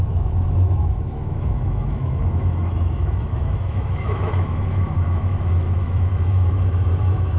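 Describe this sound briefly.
A steady low rumble.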